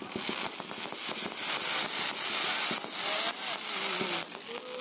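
Display fireworks going off: a quick series of pops and bangs over dense crackling, the crackle thickest in the first half.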